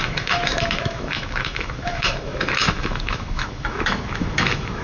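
Toy poodle eating dry kibble from a plastic bowl: a faint, quick, irregular run of small crunches and clicks.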